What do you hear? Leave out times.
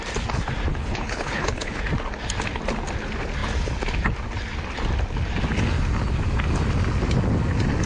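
Wind buffeting an action camera's microphone on a mountain bike riding down a trail, with tyre rumble and frequent sharp clicks and rattles from the Scott Spark RC bike jolting over rough ground.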